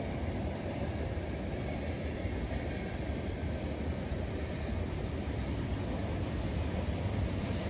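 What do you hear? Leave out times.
BNSF freight train's hopper cars rolling past, a continuous rumble with rattling wheels on the rails.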